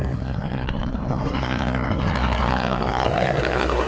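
Bell AH-1 Cobra attack helicopter flying close, its rotor beating fast and evenly over a steady engine hum. Near the end the hum fades and a rushing sound grows.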